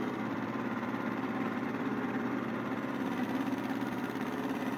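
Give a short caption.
Goldoni 926 tractor engine running steadily under load, driving a rear-mounted rotary tiller through the PTO shaft as it churns the soil.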